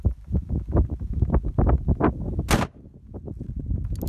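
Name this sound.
revolver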